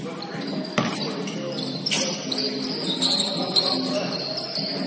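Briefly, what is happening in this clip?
Basketball game on an indoor court: high sneaker squeaks on the floor and a few scattered thumps of the ball, with faint voices in the hall.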